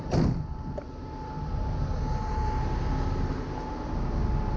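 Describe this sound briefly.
Tow truck's diesel engine running at idle.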